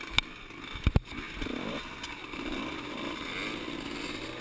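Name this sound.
dirt bike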